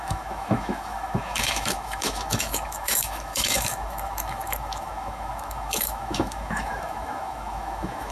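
Small metal lockpicking tools being handled, giving a scatter of light clicks and clinks, the sharpest a little before the middle. A tension wrench is tried at the keyway of a brass Yale lock cylinder held in a vise. A faint steady hum lies underneath.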